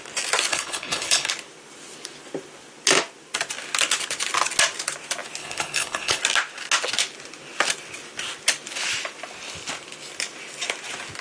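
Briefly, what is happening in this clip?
Clear hard-plastic blister packaging being pried, bent and pulled open by hand: irregular crackling, clicking and rustling.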